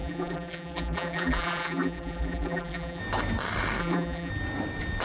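An arc welder striking short tack welds on thin sheet steel, turned down to its lowest setting: about five brief bursts of crackling arc, each under a second, with pauses between.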